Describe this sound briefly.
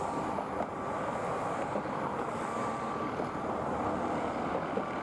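McDonnell Douglas MD 520N NOTAR helicopter hovering close by: the steady, dense noise of its turboshaft engine and main rotor, with a thin high whine that fades in and out.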